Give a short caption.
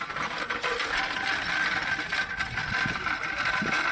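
Small caster wheels of a steel dolly rattling over rough paving while carrying a bare engine block, a fast dense clatter.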